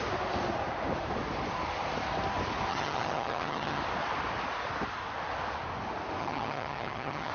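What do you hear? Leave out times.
Steady rush of heavy expressway traffic, tyres on pavement and engines of cars and trucks passing below.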